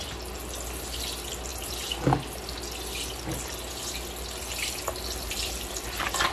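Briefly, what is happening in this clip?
Rubber-gloved hands washing a glass pot lid in a sink of soapy water: water dripping and sloshing with gloved rubbing on the glass and a few sharp clicks.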